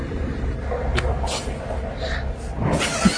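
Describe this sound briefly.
Hooked crucian carp being drawn in and landed through dry reeds. A low wind rumble on the microphone runs underneath.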